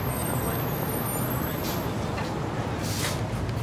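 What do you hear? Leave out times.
Steady low rumble of heavy street traffic.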